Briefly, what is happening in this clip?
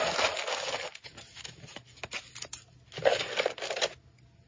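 Kraft paper and cardboard crinkling and rustling in irregular bursts with short pauses, as items are pressed into a cardboard shipping box lined with honeycomb kraft packing paper.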